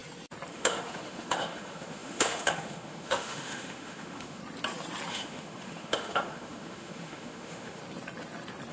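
A metal ladle stirring a wok of simmering green curry, clinking and scraping against the aluminium wok about nine times between a half and six and a half seconds in, over a steady bubbling hiss.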